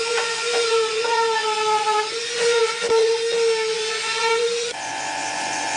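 Electric palm sander running on pine boards, a steady motor whine with short clicks as the pad is pressed and moved over the wood. About four and a half seconds in it cuts abruptly to a different steady buzzing hum.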